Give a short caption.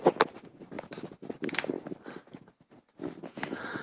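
A kitten scrambling about on mattresses: claws scratching and scuffling on the quilted fabric, with scattered sharp taps and thumps.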